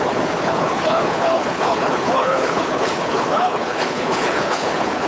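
Excursion train rolling along the track, a steady rumble and clatter from the open car. A wavering tune from a man playing harmonica and acoustic guitar runs over it.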